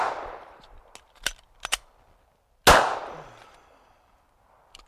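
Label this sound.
pistol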